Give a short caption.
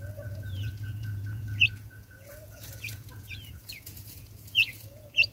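Natal spurfowl pecking grain off a wooden log, its beak tapping the wood, with soft low clucking.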